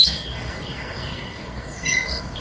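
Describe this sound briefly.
Rosy-faced lovebirds chirping: short, high, sharp chirps at irregular intervals.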